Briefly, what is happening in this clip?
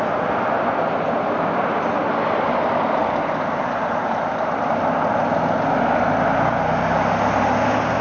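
Diesel coach bus engine running as the bus drives up and turns past on a snowy road.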